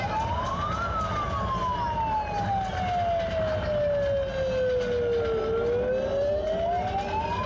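A siren wailing, its pitch rising over two or three seconds and falling more slowly over about four, peaking twice.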